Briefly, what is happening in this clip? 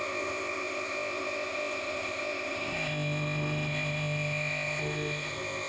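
Electric motor and propeller of a HobbyZone Super Cub RC plane in flight, a steady high whine heard from onboard with rushing air noise.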